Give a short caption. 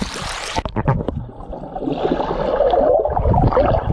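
Water lapping and splashing at the surface as an open-water swimmer approaches doing front crawl.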